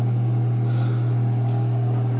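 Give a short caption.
View Fan ceiling fan running steadily, its motor giving a constant low hum, with a faint tick or two.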